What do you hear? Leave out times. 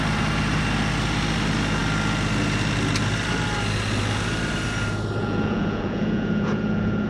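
Tractor with a rear-tine tiller running steadily, a thin whine riding over the engine note.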